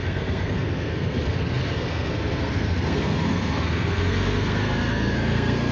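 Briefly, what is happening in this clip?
Motor vehicle engine running steadily amid street traffic noise.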